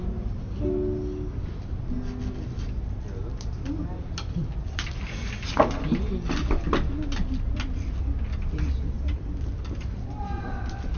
Köln, Maastrichter Str., backyard balcony - summer evening ambience
neigbour's practising guitar, people on the balconies, swifts
(Sony PCM D50, DPA4060)